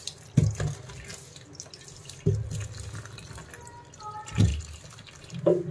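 Tap water running into a stainless-steel kitchen sink as peeled raw bananas are rinsed by hand over a steel plate, with four dull knocks spread through it.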